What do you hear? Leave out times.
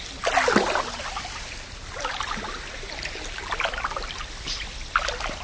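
Water trickling and pouring as a clear bottle is dipped into calm, shallow lake water and emptied back out, in several short bouts of splashing and dribbling.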